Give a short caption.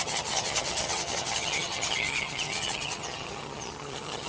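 Outdoor ambience of birds chirping and insects buzzing.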